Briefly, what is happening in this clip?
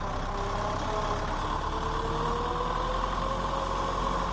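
Massey Ferguson 168 tractor's four-cylinder diesel engine running steadily as the tractor is driven, with a whine whose pitch steps and glides up and down several times.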